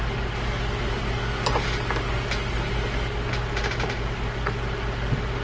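A few light, scattered metal clicks as the metal handle is fitted onto the handle shaft of a Maxel Hybrid 20L lever-drag fishing reel, over a steady low hum.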